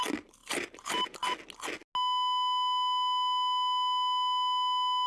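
Crunchy biting and chewing of dry, crumbly snack squares, with a few short paired beeps like a heart monitor. About two seconds in, the chewing stops and a steady, unbroken heart-monitor flatline tone sets in and holds.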